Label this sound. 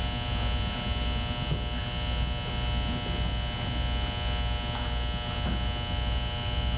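electrical hum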